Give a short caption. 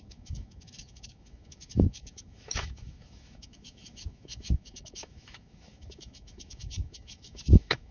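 Marker tips scratching and rubbing across paper as an area is coloured in, with scattered light taps and knocks of the pen and hand against the paper and desk.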